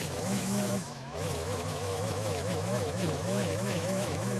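Gas string trimmer engine running at high revs while cutting tall, thick grass, its pitch wobbling up and down quickly under the changing load, with a brief let-off about a second in.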